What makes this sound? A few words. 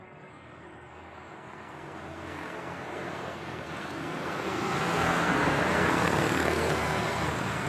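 traffic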